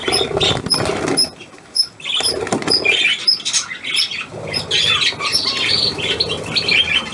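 A flock of budgerigars chattering with many short squiggly chirps, with wings fluttering and rustling as the birds are handled and caught by hand.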